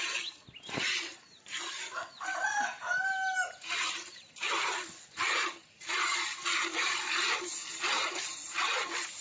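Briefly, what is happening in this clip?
Milk squirting from a cow's teats into a metal pot during hand milking.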